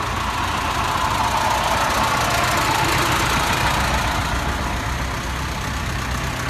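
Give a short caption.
Vintage farm tractor engines running as a procession of old tractors drives past one after another. The loudness swells as each tractor nears and fades as it moves on, over a steady low engine rumble.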